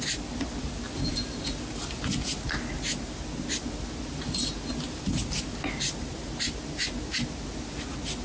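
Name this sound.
paintbrush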